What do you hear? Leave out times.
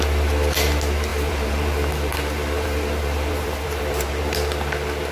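A few faint, sharp clicks and crinkles of a plastic spice sachet against a glass jar rim as ground turmeric is poured in, over a steady low hum.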